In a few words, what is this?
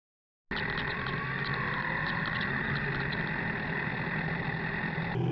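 motorcycle engine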